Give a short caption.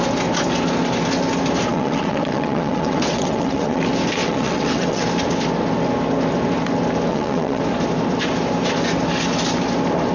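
Hamburger patties sizzling in a stainless-steel skillet: a steady frying hiss with irregular crackles and pops, over a steady low hum.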